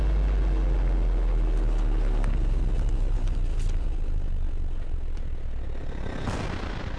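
A loud, steady low drone made of stacked tones, its deepest part dropping away about a third of the way through. A whooshing swell comes near the end.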